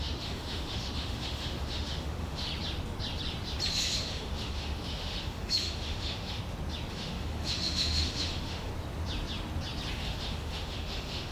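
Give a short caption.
Small birds chirping in rapid runs of high notes, repeated throughout.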